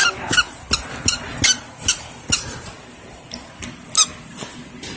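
Squeaky toy squeaking again and again in short high squeaks, a quick run of them over the first couple of seconds, then three more spaced out before it stops.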